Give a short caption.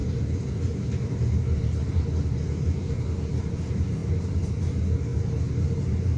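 Steady low background rumble, even throughout, with no distinct sounds standing out.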